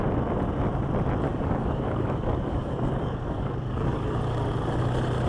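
Quad bike engine running steadily under way along a gravel track, with the rough rumble of the tyres and the ride. The low engine hum firms up a little in the second half.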